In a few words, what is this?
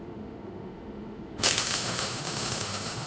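MIG welder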